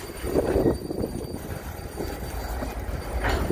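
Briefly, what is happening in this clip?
Loaded-car freight train of covered hopper cars rolling slowly past at close range: a steady rumble of wheels on rail with scattered clanks.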